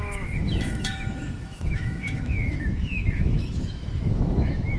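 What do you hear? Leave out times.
Countryside ambience: small birds chirping and whistling over a low, uneven rumble.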